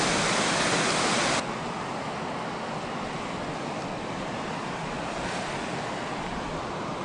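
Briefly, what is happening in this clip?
Steady rushing of water pouring over a reservoir overflow weir.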